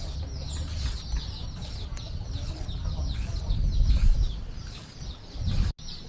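Metal hand peeler scraping strips off a raw carrot in quick repeated strokes, about two a second, over a low rumble that is strongest about three and a half seconds in. The sound cuts out for a moment just after six seconds.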